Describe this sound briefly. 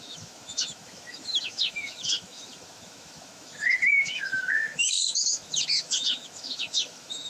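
Common kestrels in a nest box.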